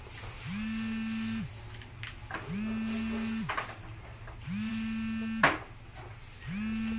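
A buzzing tone that sounds for about a second, once every two seconds, sliding up in pitch as each one starts. A sharp click comes about five and a half seconds in.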